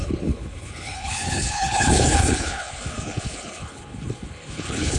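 Small multirotor drone's electric motors whining in flight overhead. The pitch rises about a second in, holds, then slides down again as the throttle changes. Low wind rumble on the microphone runs underneath.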